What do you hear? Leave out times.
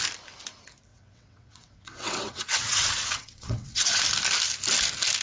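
Sheet of pattern paper rustling and crinkling as hands smooth it flat and fold it over.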